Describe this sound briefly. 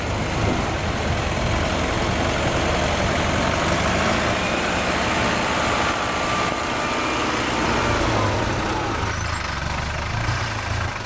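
Four-wheel-drive vehicle engine running at low speed while crawling up a rough, rocky track: a steady low hum under a noisy wash.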